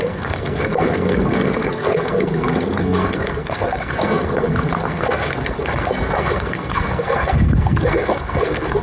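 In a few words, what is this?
water splashing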